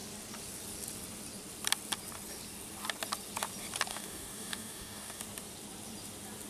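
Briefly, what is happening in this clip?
Eastern cicada killer wasps (Sphecius speciosus) buzzing in flight around the ground where they nest, a steady low-pitched buzzing. A few short sharp clicks are scattered through it.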